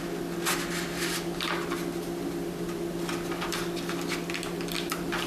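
A few soft rustles and light taps of a folded cardstock cover being handled as a pack of gum is slid inside it, over a steady low hum.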